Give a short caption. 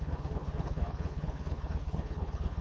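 Engine of the lifting machine carrying the strapped-up racing engine, running steadily at low speed with an even, rapid low pulse throughout.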